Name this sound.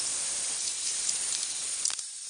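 heat gun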